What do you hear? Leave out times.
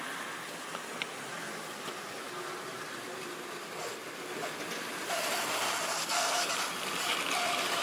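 Model railway train running along the track.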